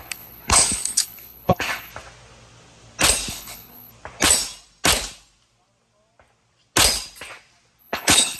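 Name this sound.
pistol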